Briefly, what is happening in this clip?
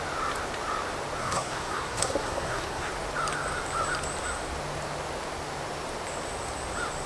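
Forest ambience with birds calling in repeated spells of short, harsh notes, crow-like, and faint high thin chirps, with a few small clicks of twigs underfoot.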